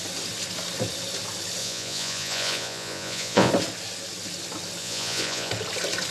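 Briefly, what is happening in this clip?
Kitchen washing-up.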